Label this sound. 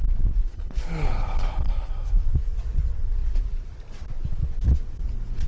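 sigh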